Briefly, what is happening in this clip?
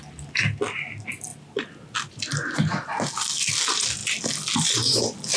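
Close-miked chewing of crispy deep-fried pork intestine (chicharon bulaklak).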